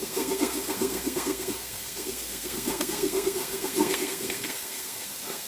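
Coloured pencil shading on paper in quick back-and-forth scribbling strokes, faint, thinning out about four and a half seconds in.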